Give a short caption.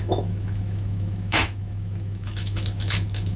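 Two eggs cracked open over an enamel mixing bowl: a few separate sharp taps and clicks of eggshell, over a steady low hum.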